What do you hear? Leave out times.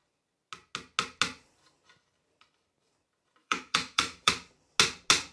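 Hammer driving a finishing nail into pine.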